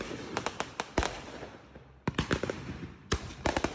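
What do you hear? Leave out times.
Fireworks going off in rapid volleys of sharp bangs with crackling after them.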